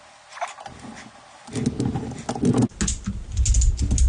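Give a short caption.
A ratchet tie-down strap being handled and tightened around a motorcycle shock absorber spring: the webbing and metal ratchet buckle rattle and click, with short pauses.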